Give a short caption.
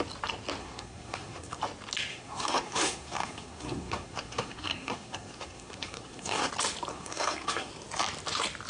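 Biting and chewing kernels off a boiled corn cob, close up: a string of short, irregular crunches with quieter chewing in between.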